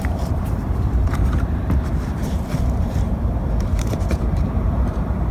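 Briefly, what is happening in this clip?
Hands working a succulent cutting into potting soil in a thin plastic seedling cell tray: soft scattered rustles and plastic crackles.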